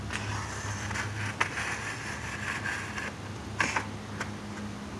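Small 5–6 RPM AC synchronous turntable motor humming steadily as it turns a prop arm. The cloth-sleeved arm rustles as it drags across the wooden workbench, and there are two sharp clicks, about one and a half and three and a half seconds in.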